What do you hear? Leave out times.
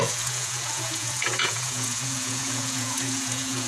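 Minced meat and sliced hotdogs frying in a pan with a steady sizzle, while a wooden spatula stirs, scraping and knocking against the pan.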